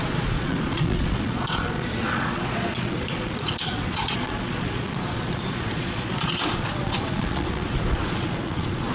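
Irregular light plastic clicks and taps as small wire connectors are pushed into and pulled from the sockets of an appliance's circuit board. The sharpest click comes nearly four seconds in, with a short cluster of them a little later.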